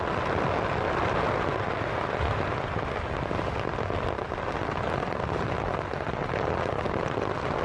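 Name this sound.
rain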